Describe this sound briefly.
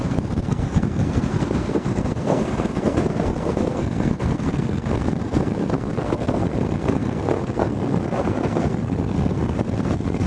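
Loud, steady low rush of wind over a motorcycle rider's helmet microphone at highway speed, about 60 mph on a Honda CBR500, blended with the bike's running noise.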